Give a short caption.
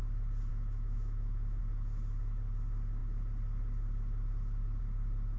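A 3.0 Duramax inline-six turbodiesel idling with a steady, low hum, heard from inside the truck's cab.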